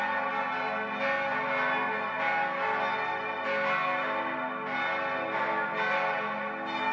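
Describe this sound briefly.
Five church bells (bells 2, 4, 5, 6 and 8, tuned a°, c♯′, e′, f♯′ and a′) swing-ringing together, their strikes overlapping in a steady, unbroken peal that calls to Vespers.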